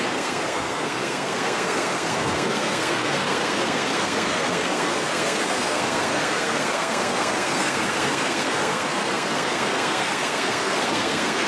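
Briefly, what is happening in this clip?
Sea waves breaking and washing over rocks in a steady rush of surf, with some wind on the microphone.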